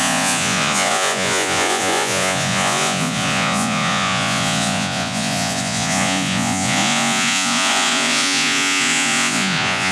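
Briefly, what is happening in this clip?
Mega truck's engine revving hard and falling back again and again as the truck is driven through an obstacle course, its pitch sweeping up and down with each burst of throttle.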